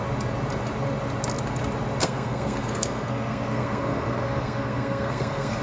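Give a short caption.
Steady hum of rack-mounted server and network equipment fans, with a few faint clicks.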